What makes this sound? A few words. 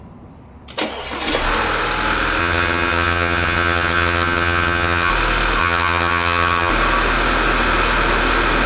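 car engine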